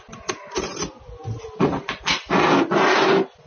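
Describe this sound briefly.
Small magnetic balls clicking and snapping against one another as they are pressed and rolled into rows, in irregular clicks and short rattles.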